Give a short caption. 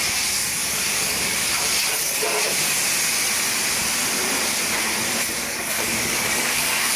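High-pressure washer jet spraying water onto a truck, a steady loud hiss throughout.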